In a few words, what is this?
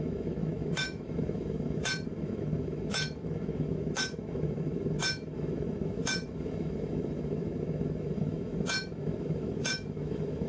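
hammer and anvil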